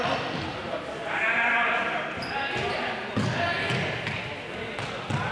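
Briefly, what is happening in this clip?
Many players' voices and shouts echoing in a large sports hall, with balls bouncing and thudding on the floor now and then.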